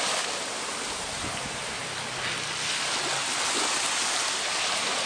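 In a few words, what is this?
surf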